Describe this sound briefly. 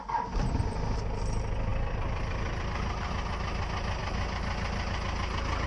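Cold start of a Ford pickup's engine.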